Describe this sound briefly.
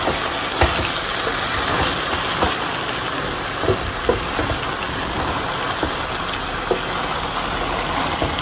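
Chicken, spinach and butternut squash sizzling steadily in a pan as they are stirred with a wooden spatula, with scattered short knocks of the spatula against the pan.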